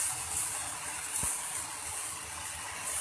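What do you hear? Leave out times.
Electric arc welding: a steady crackle and sizzle of the arc on steel plate, with fine clicks of spattering.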